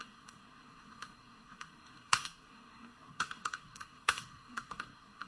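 Typing on a computer keyboard: irregular key clicks, with two much louder keystrokes about two and a half and four and a half seconds in.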